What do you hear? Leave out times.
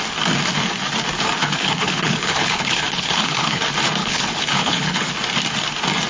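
Steady rain falling, a dense patter of drops hitting a wet surface.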